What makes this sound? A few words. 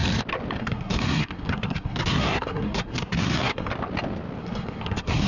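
impact wrench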